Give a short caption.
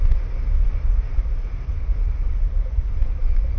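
Dog sled running over a packed snow trail: a steady low rumble from the runners and the sled's vibration.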